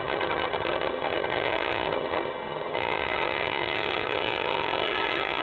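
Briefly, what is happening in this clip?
Truck air horns sounding in long, steady multi-note chords, loud enough to overload the recording.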